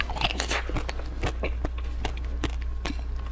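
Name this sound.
eating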